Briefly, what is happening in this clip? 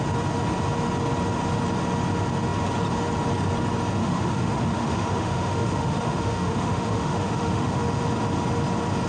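Biosafety cabinet blower running: a steady whir of moving air with a constant high hum.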